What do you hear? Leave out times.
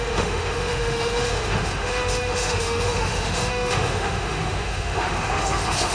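Heavy diesel earthmoving machinery at work: a steady low engine drone.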